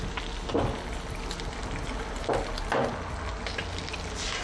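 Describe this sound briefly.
Beef bacon sizzling steadily on a 17-inch tabletop Blackstone griddle, with eggs cracked onto it one at a time into the rendered bacon fat.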